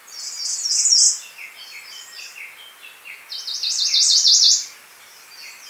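Songbird singing: two loud phrases of rapid, high trilled notes, about a second in and again around four seconds, with softer chirps between them.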